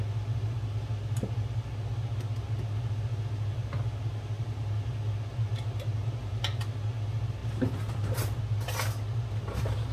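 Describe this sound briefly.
Scattered light clinks and taps of a spoon against a glass mixing bowl and jars as condiments go into tuna salad.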